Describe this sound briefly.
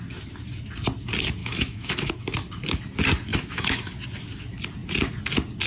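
Tarot cards being handled and shuffled: an irregular scatter of soft clicks and snaps of card stock.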